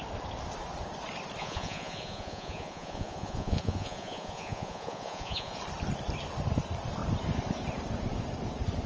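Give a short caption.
Small waves washing in on the shore.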